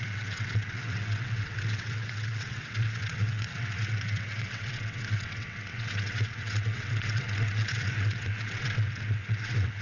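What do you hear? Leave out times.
Snowmobile running under steady throttle along a snowy trail.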